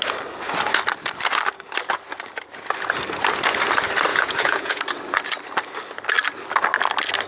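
AR-style carbine being worked to clear a complex malfunction: a rapid, irregular run of sharp metallic clicks and clacks as the action is racked and the rifle handled.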